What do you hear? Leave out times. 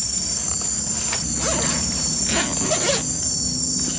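Tropical rainforest insects: a steady high-pitched chorus with a rhythmic pulsing chirp.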